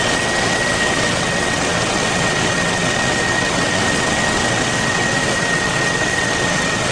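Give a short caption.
Argo amphibious ATV's engine running hard with a steady high whine as it strains in deep mud.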